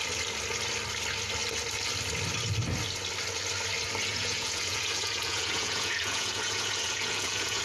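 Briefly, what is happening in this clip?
Lamb's head meat and onions sizzling steadily as they start to fry in fat in a steel pot on a gas stove, with a couple of sharp knocks of pot or utensil.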